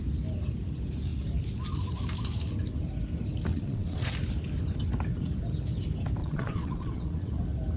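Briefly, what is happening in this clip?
Insects chirping steadily: a continuous high buzz with an evenly repeating pulsed chirp beneath it, over a low rumble. A few brief sharp clicks stand out.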